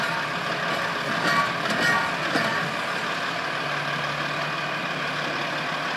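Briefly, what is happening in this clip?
Diesel engines of a skid-steer loader and a truck running steadily, with a backup alarm beeping.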